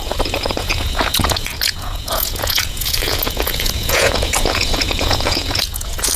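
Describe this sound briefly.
Close-miked eating: biting into and chewing mutton curry meat pulled from the bone by hand, with many irregular wet mouth clicks and crunches.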